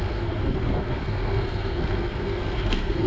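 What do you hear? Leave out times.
Wind rushing over the microphone of a bike-mounted GoPro, with the rumble of bicycle tyres rolling on asphalt.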